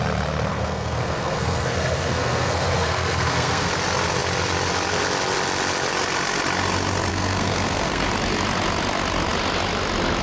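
An engine running steadily with a low drone.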